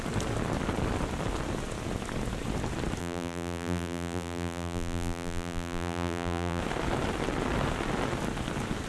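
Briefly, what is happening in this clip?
Heavy rain falling on an open umbrella held overhead and splashing onto flooded paving.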